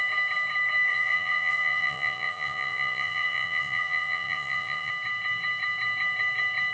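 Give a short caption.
Railway level-crossing warning bell ringing rapidly and without a break over a low rumble.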